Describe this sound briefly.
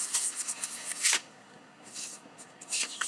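Stainless steel butter knife being hand-sanded with 150-grit sandpaper to clean off light rust. The rasping strokes come fast and back-and-forth in several runs, with short pauses between them.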